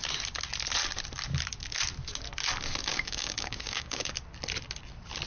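Foil wrapper of a Topps Tier One baseball card pack crinkling and tearing as it is ripped open by hand, a dense run of sharp crackles.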